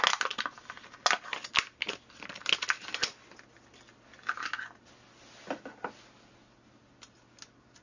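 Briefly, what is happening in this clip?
Clear plastic blister packaging of ink cartridges being handled and pulled apart by hand.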